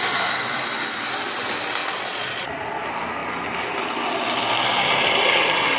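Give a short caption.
Brass O-scale model streetcar running on three-rail track, its motor and wheels on the rails making a steady rolling whir.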